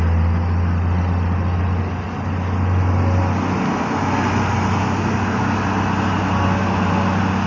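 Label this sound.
excavator engine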